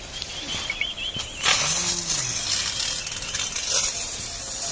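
Aluminium pressure cooker on a wood fire venting steam: a steady hiss comes in suddenly about one and a half seconds in and keeps going.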